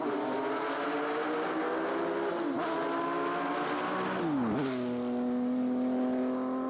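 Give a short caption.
Racing car engines at full throttle on a hillclimb, revving up through the gears: the pitch climbs again and again and drops sharply at each upshift.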